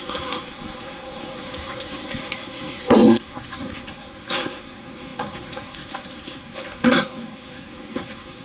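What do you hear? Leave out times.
Water running from a hose onto a pile of sand, with a low hiss and splashing. Scattered sharp knocks and clatters come through it.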